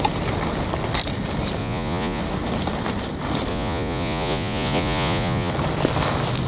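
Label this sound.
grass rustling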